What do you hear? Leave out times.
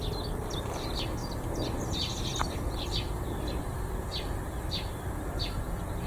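Small birds chirping in short, irregular calls over a faint, steady low rumble of outdoor background noise.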